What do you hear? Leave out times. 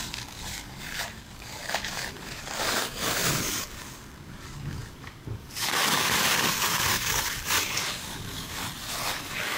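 Clear plastic bags crinkling and rustling in the hands as they are opened and pulled off wrapped parts. The sound is quiet and comes in uneven bursts.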